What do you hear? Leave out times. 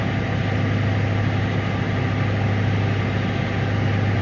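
Semi truck's engine idling with a steady low drone, heard from inside the cab.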